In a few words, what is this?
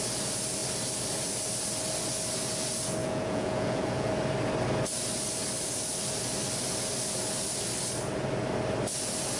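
spray gun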